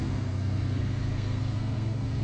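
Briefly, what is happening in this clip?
Triumph Street Triple 675's inline-three engine running at part throttle on a ride, its note rising and falling gently with the throttle.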